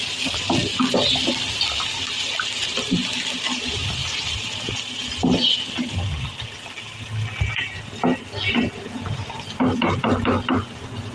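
A wooden spoon stirring in an aluminium pot of boiling water, knocking against the metal sides now and then, with a quick run of about five knocks near the end, over a faint steady hiss.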